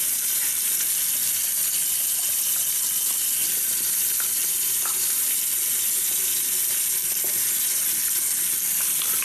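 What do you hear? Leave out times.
Bathroom sink faucet running a steady stream into the basin.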